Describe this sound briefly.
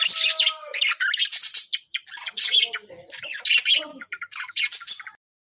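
Aviary budgerigars chattering in quick chirps and squawks.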